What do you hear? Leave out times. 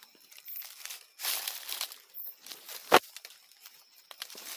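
Leaves and branches rustling and brushing against the camera as someone pushes through forest undergrowth, in irregular bursts.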